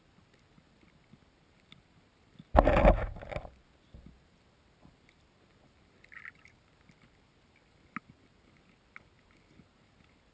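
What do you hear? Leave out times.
Feeding carp heard underwater: irregular soft clicks and knocks, scattered throughout.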